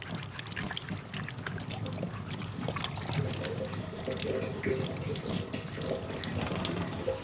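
Water running from a kitchen tap into a sink, with splashing and light clicks and clatter.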